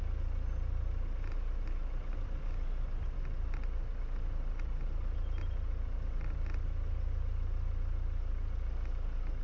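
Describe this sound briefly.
Jeep 4x4 SUV driving slowly down a dirt off-road track: a steady low rumble of engine and tyres.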